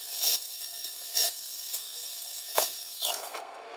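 A hand file rasping on metal in three separate strokes about a second apart, under a faint steady high-pitched whine.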